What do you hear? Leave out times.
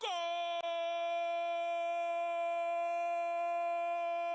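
A football commentator's drawn-out goal cry.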